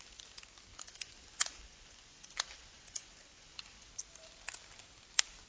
Sound effects > Natural elements and explosions
dripping rain hitting leaves 2
Dripping rain in forest hitting leaves. Sounds like a fire. Location: Poland Time: November 2025 Recorder: Zoom H6 - SGH-6 Shotgun Mic Capsule
ambience, autumn, dripping, drumming, fire, forest, leaves, rain, rustle